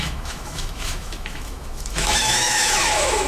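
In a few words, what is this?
cordless drill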